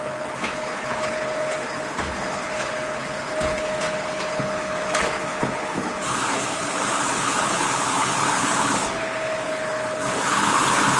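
Upright vacuum cleaner running, a steady motor whine over the rush of air, with a few light knocks in the first half. The airflow hiss swells louder for a few seconds past the middle, and the sound cuts off abruptly near the end.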